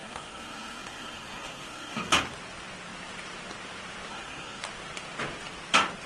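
Light rain or drizzle pattering steadily, with a few louder single drips, about three or four seconds apart.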